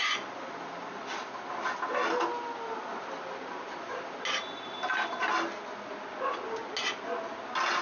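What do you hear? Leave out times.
Metal spatula clinking and scraping against a flat griddle (tawa) and a plate as fried potato patties are lifted off and set down, in irregular short strokes through the whole stretch.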